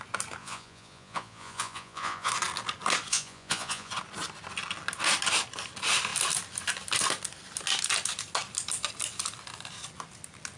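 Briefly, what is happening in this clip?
Cardboard and paper packaging being handled.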